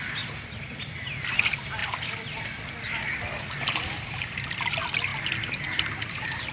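Water trickling and dripping as a woven bamboo box fish trap is pulled up out of shallow water, with small irregular splashes and drips.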